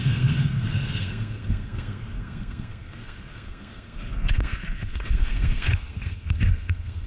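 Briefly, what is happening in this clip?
Wind buffeting the microphone of a pole-mounted action camera while a snowboard slides and scrapes over packed snow on a downhill run.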